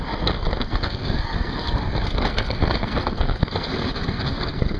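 Wind rushing over a phone microphone on a moving roller coaster, over the rumble of the train on its track. A rider lets out a drawn-out yell about a second in.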